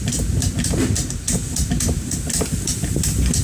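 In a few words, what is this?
magazine unloader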